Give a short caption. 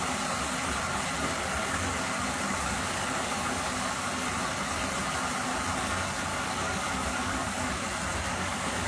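Washing machine running, a steady mechanical hum and whir.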